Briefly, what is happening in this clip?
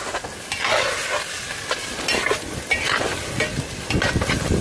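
Metal spatula stirring and scraping diced meat frying in a pot over campfire coals.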